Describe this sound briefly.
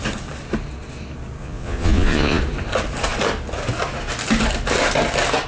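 Hands opening a sealed cardboard trading-card box and handling what is inside: scattered taps, scrapes and crinkles of cardboard and wrapper, with louder rustles now and then.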